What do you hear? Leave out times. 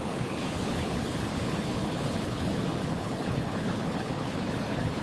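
Ocean surf breaking on a rocky shore and washing over rock shelves and pools: a steady rushing of water that swells and eases with the waves.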